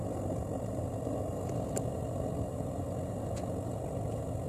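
Steady low rumbling noise with no hammer blows, broken only by two faint ticks about two seconds and three and a half seconds in.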